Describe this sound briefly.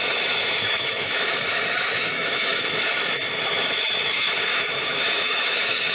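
Handheld gas torch burning with a steady hiss as its flame heats the steering knuckle, expanding it for the tight press fit of a ball-joint adapter.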